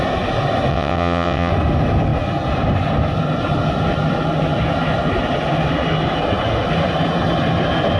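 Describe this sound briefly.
F-35 jet engines running during start-up: a steady jet roar with whining tones that slowly rise in pitch as the engines spool.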